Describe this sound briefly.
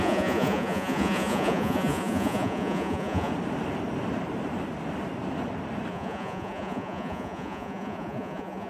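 New York City subway train running close past on elevated track, its wheels clattering on the rails.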